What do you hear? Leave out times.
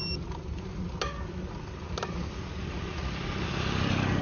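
Ride noise from a camera on a bicycle climbing slowly.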